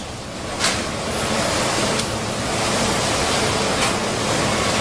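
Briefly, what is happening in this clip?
Airbrush or spray gun hissing steadily as it sprays pink food colouring onto a fish-shaped kamaboko.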